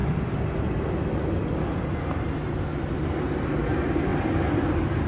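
Steady low rumble and hum of a large warship's engines and machinery as it passes close by.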